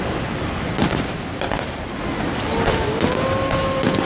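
Fireworks bursting: a series of sharp bangs, a cluster about a second in and several more close together in the second half, some with a rolling echo.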